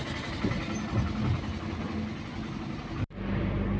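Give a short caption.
Road and traffic noise from a moving car.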